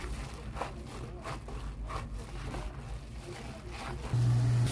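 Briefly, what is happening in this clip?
Ground pork mixture being kneaded and slapped by hand in a stainless steel bowl: irregular soft wet squelches.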